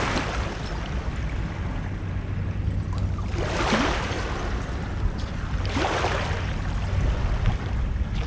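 Small waves washing up onto a shore of dark sand and shards, the wash swelling three times: at the start, about four seconds in and about six seconds in.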